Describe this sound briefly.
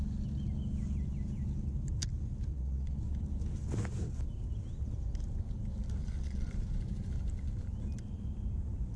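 A boat motor runs with a steady low rumble, with a few sharp clicks from a spinning reel as the line is cast and reeled in.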